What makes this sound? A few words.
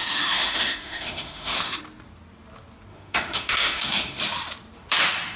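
cordless drill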